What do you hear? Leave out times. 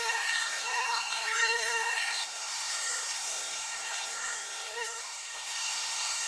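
Compact trim router running steadily as it cuts a roundover along the edge of a tabletop: a high, steady motor whine over the hiss of the bit cutting, its pitch dipping slightly now and then as it takes load.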